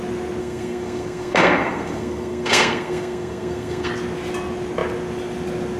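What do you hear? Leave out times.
Foundry equipment.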